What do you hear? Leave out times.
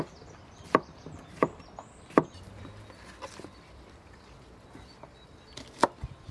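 Large chef's knife chopping vegetables on a wooden cutting board: sharp knocks of the blade on the wood.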